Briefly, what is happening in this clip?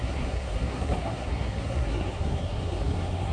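Steady low wind rumble on the camera microphone.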